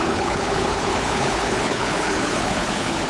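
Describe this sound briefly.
Pack of race trucks (pickup-bodied stock cars) running at speed on a paved oval, their engines making a loud, steady din.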